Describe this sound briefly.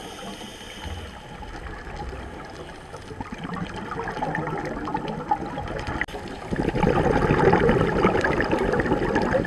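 A scuba diver breathing through a regulator, heard through an underwater camera housing.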